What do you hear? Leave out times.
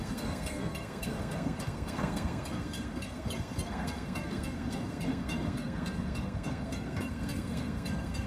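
Freight train cars rolling steadily through a level crossing: a continuous rumble of wheels on rail. A fast, even ringing from the crossing's warning bell runs over it.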